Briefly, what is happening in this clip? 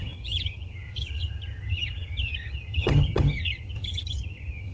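Small birds chirping over and over, with sharp thunks of a car door.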